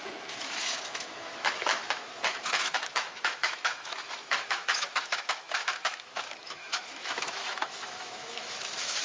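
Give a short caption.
Plastic food packaging being handled: a takeaway tray and its sealing film crinkling and crackling rapidly.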